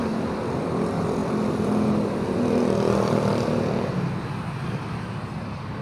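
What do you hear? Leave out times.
Street traffic: a steady rumble of vehicle engines and tyres.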